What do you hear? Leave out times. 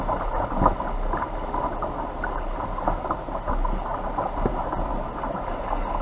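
Steady rush of wind and water heard from a camera mounted at the top of a small sailboat's mast.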